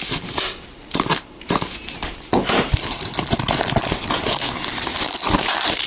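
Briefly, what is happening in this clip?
Clear plastic shrink wrap being torn and crinkled off a DVD case, in four long crackly stretches with small clicks and taps between them.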